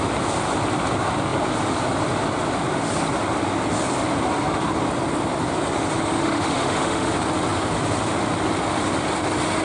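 Steady rush of wind and choppy sea, with a low, steady drone that fits the inboard engine of a wooden fishing boat motoring in through the waves.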